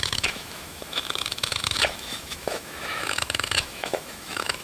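Bahco 2449 curved wrecking knife carving a dry, very hard cherry wood spoon blank: short crackling, scraping cuts coming in several bursts as the blade shaves off the wood.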